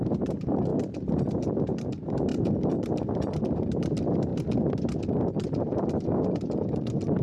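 Hooves of a buffalo bull clip-clopping quickly on a paved road as it trots pulling a cart, over a steady rumble.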